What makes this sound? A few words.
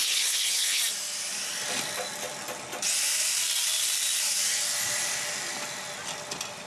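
angle grinder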